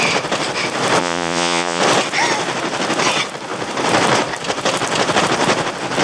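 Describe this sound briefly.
A dense, rapid flutter of many birds' wings beating, with scattered short shrill bird cries over it, as in a swarming bird attack.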